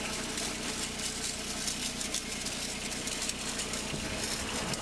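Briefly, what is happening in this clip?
Utility vehicle engine running steadily at low speed, under a rough crackling and scraping as the kerb edger's cutting head chews through turf, soil and grit along the kerb edge.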